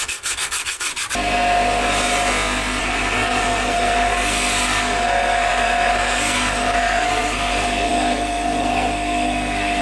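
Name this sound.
bench grinder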